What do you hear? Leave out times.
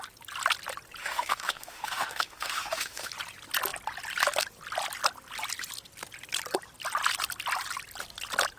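Water sloshing and splashing in a steel basin as hands rub and turn plucked quail to wash them, in quick irregular splashes.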